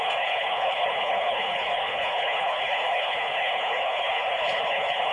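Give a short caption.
Steady hiss like radio static.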